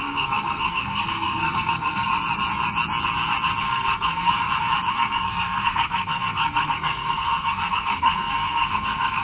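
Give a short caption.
Dense chorus of many frogs calling together after rain: a continuous, even din of rapid pulsing calls, with a thin steady high whine above it.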